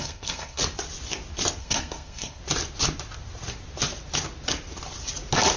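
A deck of oracle cards being shuffled by hand: a quick, even run of soft card slaps, about three or four a second, with a louder burst of card noise just before the end.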